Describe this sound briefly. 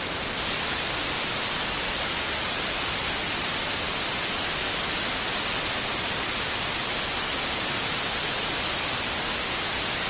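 Loud, steady static hiss, strongest in the treble, unchanging throughout; no shots, voices or other sounds stand out through it.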